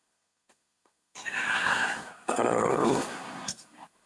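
A man clearing his throat: a rasping sound that starts about a second in, breaks briefly and comes back louder and lower, then stops shortly before the end.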